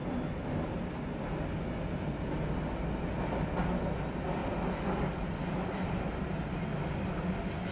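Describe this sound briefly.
Nagoya Municipal Subway 2000 series train heard from inside the car, running steadily through the tunnel between stations. There is continuous rolling noise with a strong low hum, over the loud drone of the car's air conditioning.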